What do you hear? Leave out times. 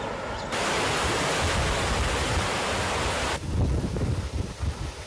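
Floodwater rushing, the sound of a river in spate and water pouring through barrage gates, with wind gusting on the microphone.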